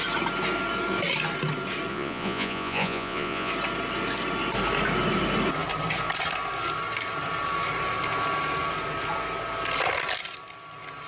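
Commercial electric meat grinder running with a steady whine and hum while chunks of raw meat are fed in, with dense crackling and clicking as the auger forces them through the plate. A louder burst comes near the end, after which it runs quieter.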